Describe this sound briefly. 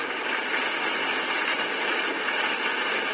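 Steady running noise inside a moving bus: engine and road drone with rattling from the window frames and fittings, and several steady high tones over it.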